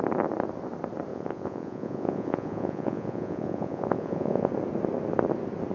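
Space Shuttle Discovery's rocket exhaust during ascent: a steady rumble with many irregular sharp crackles.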